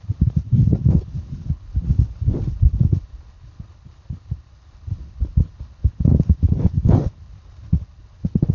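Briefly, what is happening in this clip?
Wind buffeting a phone's microphone.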